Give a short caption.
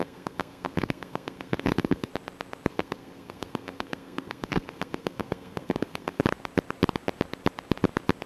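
Radio static from an analog FPV video link: steady hiss broken by irregular sharp crackles and pops that come in dense clusters, a sign of interference and a weakening signal. A faint steady hum sits under it early on.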